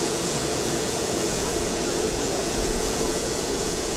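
Steady running noise of a parked jet aircraft: an even rush with a constant low hum underneath.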